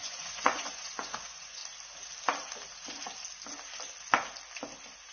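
Chopped onions sizzling as they drop into hot oil in a pan, a steady high hiss, with a few sharp clicks and taps every second or two.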